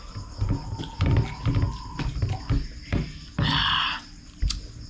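Crickets chirping steadily in the background, with a few low knocks and bumps. About three and a half seconds in comes a short, breathy, open-mouthed exhale after a drink from a small glass.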